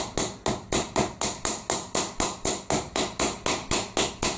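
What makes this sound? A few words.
hammer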